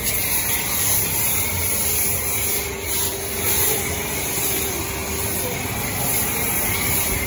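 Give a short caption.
Pressure washer with a foam-cannon lance spraying thick foam onto a motorcycle: a steady hiss of spray over the even hum of the washer's motor and pump.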